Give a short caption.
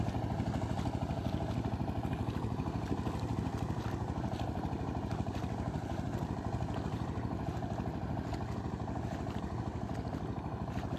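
Two-wheel power tiller's single-cylinder diesel engine running steadily under load with a fast, even chugging, working through flooded paddy mud on a trial run after repair. It grows gradually fainter as the tiller moves away.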